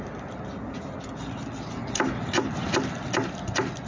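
Kitchen knife cutting food: a low rubbing of the blade, then five sharp knife strokes about two-fifths of a second apart in the second half.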